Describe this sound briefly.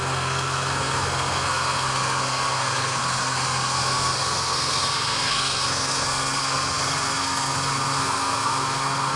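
MX2 aerobatic monoplane's piston engine and propeller running steadily, heard from inside the cockpit with rushing air.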